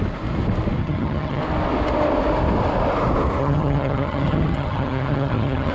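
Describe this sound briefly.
Wind buffeting the microphone of a handlebar-mounted camera on a moving fat-tire e-bike, a gusty low rumble over a faint steady hum from the ride.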